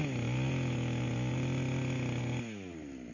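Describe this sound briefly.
Husqvarna 572 XP two-stroke chainsaw with a modified muffler cutting through a eucalyptus log at full throttle. It makes several long cuts.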